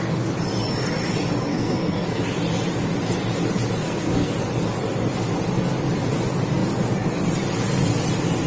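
Thin besan-curry gravy boiling in a kadhai over a medium gas flame: a steady hiss, a little louder from about seven seconds in.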